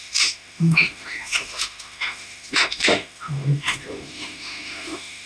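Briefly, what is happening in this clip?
Trading cards being handled and set down on the table during play: a string of short, sharp snaps and slides at irregular intervals.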